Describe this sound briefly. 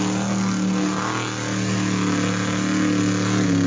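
Lifted mud trucks' engines revving hard under load as they churn through a mud pit.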